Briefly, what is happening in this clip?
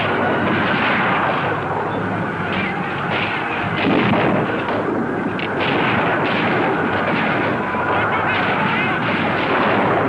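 Film battle soundtrack: rifles firing almost without pause, many shots overlapping, with shouting voices mixed in.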